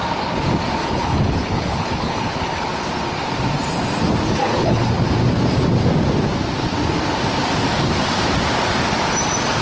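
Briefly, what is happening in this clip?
A fire engine pulls out through heavy city traffic, its diesel and the passing cars making a dense rumble.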